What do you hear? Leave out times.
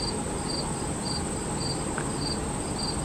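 Insects chirping: a steady high-pitched trill throughout.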